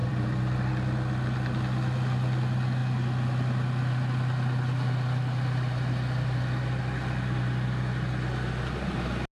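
Komatsu D20A small crawler bulldozer's diesel engine running at a steady pitch as the machine pushes soil, cutting off abruptly near the end.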